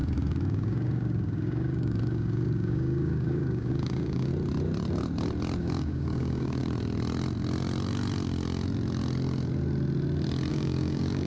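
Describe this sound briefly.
ATV engine running under load at low speed.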